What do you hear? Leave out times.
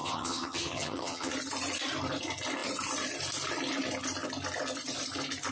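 Thin potato curry in a steel kadhai being stirred with a steel ladle as it comes to the boil: faint liquid sloshing and bubbling with scattered small clicks.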